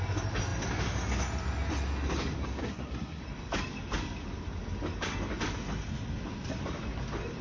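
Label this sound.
freight train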